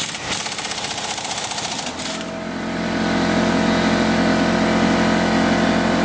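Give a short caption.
Pneumatic impact wrench (air gun) running in long bursts with short breaks, hammering as it snugs up the brake caliper bracket bolts.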